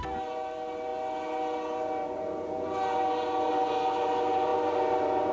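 A CN diesel locomotive's multi-note air horn sounds one long, steady blast that grows slowly louder as the engine approaches.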